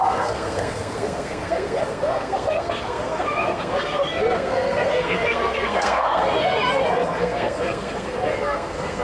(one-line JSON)
{"title": "Oyonnax, France - Lac Genin (Oyonnax - Ain)", "date": "2022-08-28 14:00:00", "description": "Lac Genin (Oyonnax - Ain)\nDernier week-end avant la rentrée scolaire\nLe soleil joue avec les nuages, la température de l'eau est propice aux baignades\nla situation topographique du lac (dans une cuvette) induit une lecture très claire du paysage sonore.\nZOOM F3 + Neuman KM184", "latitude": "46.22", "longitude": "5.70", "altitude": "847", "timezone": "Europe/Paris"}